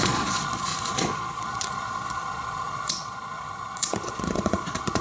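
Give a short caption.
Small plastic pieces of a Hot Wheels Road Construction track set being handled and fitted together.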